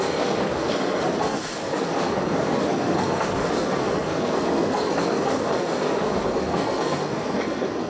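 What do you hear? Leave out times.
New York City subway train running over an elevated steel track structure: loud, steady running noise with rapid clicks from the wheels on the rails.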